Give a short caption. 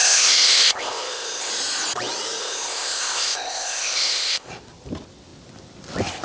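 Small electric air pump inflating an air mattress.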